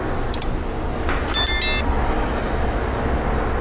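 Keys hanging from a door lock jingling, two short bursts of high, clear metallic rings about half a second and one and a half seconds in, as the bedroom door is moved, over a steady low rumble.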